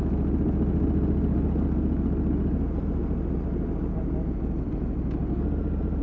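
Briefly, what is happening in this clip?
Honda Africa Twin 1100 DCT's parallel-twin engine through its stock exhaust, running steadily at road speed.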